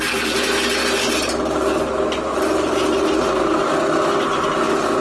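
Pillar drill motor running steadily with a held whine while a twist bit is fed into the edge of a 12 mm aluminium plate, drilling lengthwise through it.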